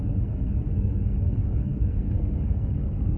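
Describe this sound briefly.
Steady low rumble of a container ship under way, with a faint steady hum from its machinery and the wash of wind and sea mixed in.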